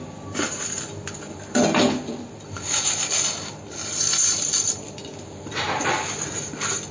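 A steel plate knocking and clinking against a metal kadai, with a sharp knock about one and a half seconds in, while broken instant noodle pieces are tipped off it into boiling water with a brief rustling patter.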